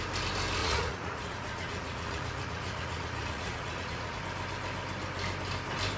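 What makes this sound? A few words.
tractor engine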